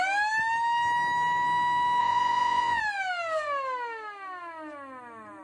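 Small 230 V electric motor siren (Kleinsirene MS 3) sounding one wail: its pitch sweeps up fast to a high steady tone, holds for about three seconds, then winds down in a long falling glide.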